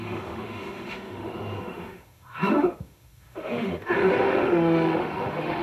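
Rough growling and snarling, like a large dog or wolf, in long stretches with two short breaks near the middle, strongest in the second half.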